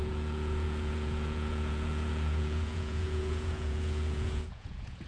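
Outboard motor on an inflatable dinghy running steadily at speed, its pitch held constant, over the hiss of water along the hull. The engine sound cuts off abruptly near the end.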